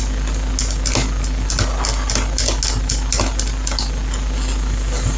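A rapid series of small, light metallic clicks from a screwdriver working the tiny screws that hold a laptop graphics card to the motherboard, stopping a little past three and a half seconds in.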